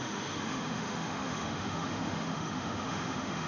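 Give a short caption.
Truck-mounted water well drilling rig running under test: its engines and air compressor make a steady, loud machinery drone.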